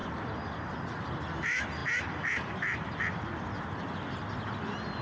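A duck quacking: five quick quacks in a row, the last ones fading.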